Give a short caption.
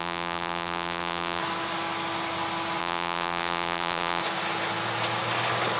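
Dodge Ram 1500 pickup's engine running at low revs as the truck crawls over rough ground, under a steady hiss.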